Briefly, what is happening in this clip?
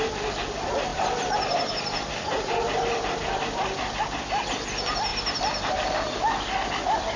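German shepherd dog panting, with short whining and whimpering sounds.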